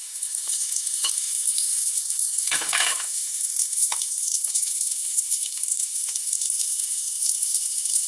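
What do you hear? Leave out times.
Battered green tomato slices deep-frying in hot oil: a steady sizzle full of small crackling pops.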